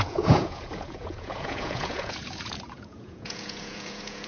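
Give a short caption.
Slices of bread frying in oil in a pan on a gas stove: an even sizzle with fine crackles over a low, steady hum.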